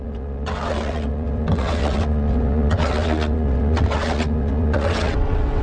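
Skid-steer loader's engine running steadily while a long-handled tool scrapes the last wet concrete out of the steel mixer drum, a rasping stroke about once a second.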